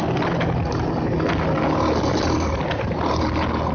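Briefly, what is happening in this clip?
Bajaj Pulsar's single-cylinder engine pulling while riding.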